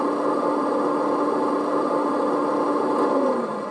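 Hydraulic pump of an RC scale Liebherr 956 excavator with a demolition grab, whining steadily as it works the hydraulics. About three and a half seconds in, the pitch slides down and the sound eases off briefly.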